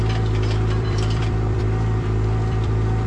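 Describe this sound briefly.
Massey Ferguson 5445 tractor engine running steadily under load while pulling a rototiller through loose soil, heard from inside the cab.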